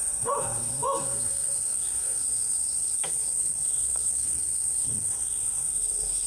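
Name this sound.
hammer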